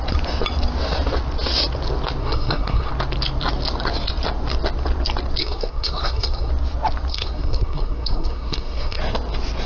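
Close-miked chewing of a mouthful of crisp stir-fried velvet antler mushrooms and rice, a fast, irregular run of small crunching clicks.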